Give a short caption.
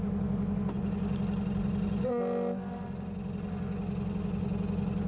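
Motor yacht's engines running at low cruising speed as the boat passes close by: a steady, evenly pulsing low drone.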